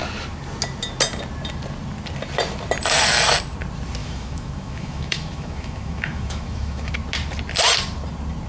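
Cordless impact wrench with a 7/16 socket running the end-cover bolts into a Gast rotary vane aerator, in two short bursts about half a second long, about 2.8 s in and about 7.6 s in. Sharp clicks of the socket and metal parts come between the bursts.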